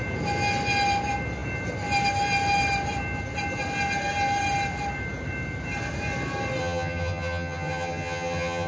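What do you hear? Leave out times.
Rail-laden freight cars rolling slowly past, wheels clicking over rail joints, with steady high squealing tones from the wheels.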